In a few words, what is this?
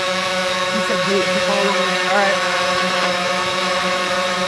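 drone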